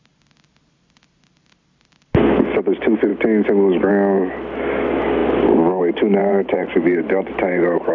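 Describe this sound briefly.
Voice transmissions on the aircraft radio, heard through the cockpit intercom.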